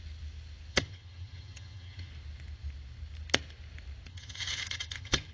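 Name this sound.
fireworks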